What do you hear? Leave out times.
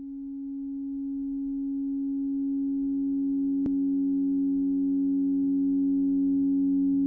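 EBow drone sustaining grand piano strings.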